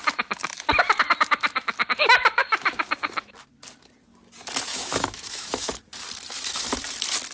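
A rapid burst of pulsing laughter, like a comic laugh effect, for about four seconds, cutting off sharply. Then plastic bag packaging crinkling and rustling, with light clicks and knocks, as items are handled in a cardboard box.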